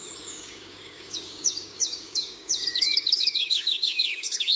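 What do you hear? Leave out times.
Several small birds chirping and trilling in quick chattering runs, with short lulls, over a faint steady hum.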